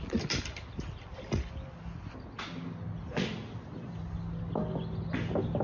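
Sharp cracks of golf clubs striking balls on a driving range, about five spread over several seconds. Near the end there is a louder, duller rustle close to the microphone.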